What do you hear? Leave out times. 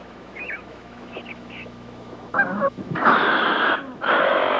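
A flock of water birds calling.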